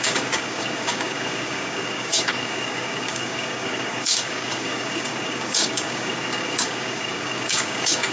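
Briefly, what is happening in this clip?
Irregular small clicks and taps of a screwdriver and small parts against a U-matic video recorder's metal deck mechanism while the worm-drive pulley assembly is put back together, about nine in all.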